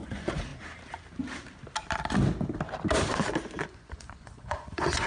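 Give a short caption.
Clear plastic packaging and cardboard being handled and crinkled, with irregular sharp clicks and knocks of plastic against box.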